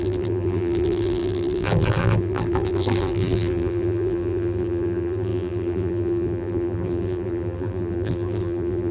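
A boat motor hums steadily at one constant pitch. About one and a half seconds in comes a loud knock, followed by rattling and a few lighter knocks for about a second and a half.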